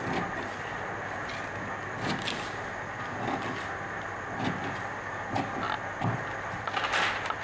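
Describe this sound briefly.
Scissors cutting along the edge of a sheet.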